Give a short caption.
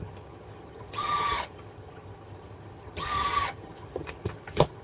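Cordless drill driving screws into a cabinet box in about a dozen short bursts, several ending with a rising motor whine. Later come a few sharp single shots from a pneumatic nail gun, over a steady hum.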